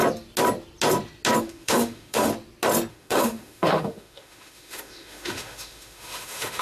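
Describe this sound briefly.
A hammer nailing wooden planks onto a frame.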